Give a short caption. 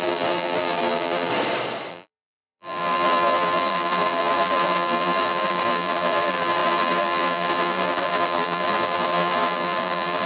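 Bee vacuum's motor running steadily, a constant rushing airflow with a high, even whine, drawing bees into its collection box.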